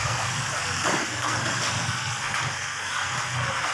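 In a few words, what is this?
rain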